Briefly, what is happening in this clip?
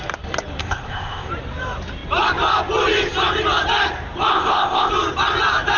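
Police trainees shouting in unison during a PT drill.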